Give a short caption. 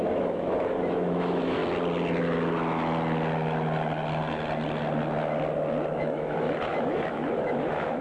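A low-flying biplane's propeller engine passes overhead.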